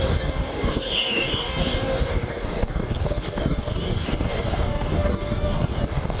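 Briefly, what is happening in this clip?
Electric go-kart motor whining, the pitch rising and falling as the kart speeds up and slows for corners, over a steady rumble of the chassis and wind. Tyres squeal briefly several times in the turns.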